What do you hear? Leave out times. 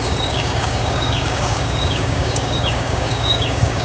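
A small animal chirping.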